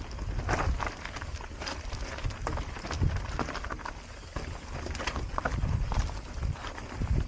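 Mountain bike riding over a rough, rocky trail: irregular knocks and rattles of the tyres and bike over stones, over a steady low rumble.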